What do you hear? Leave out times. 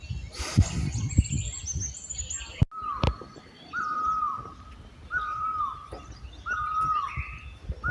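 Birds calling in woodland.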